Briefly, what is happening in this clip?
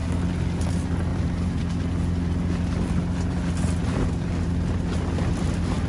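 Strong wind buffeting a tent, heard from inside: the fabric walls flap and rustle without a break.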